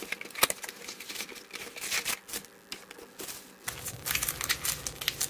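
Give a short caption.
Cardboard box and trading-card pack wrappers being handled: a busy run of crinkling, rustling and small tearing crackles as the box is opened and the packs are pulled out.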